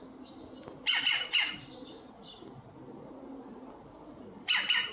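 European green woodpecker giving harsh, squawky calls: three short ones in quick succession about half a second in, then one more near the end. Faint high chirps run under the first half.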